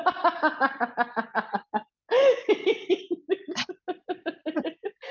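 Women laughing in quick pulses, with a short break about two seconds in.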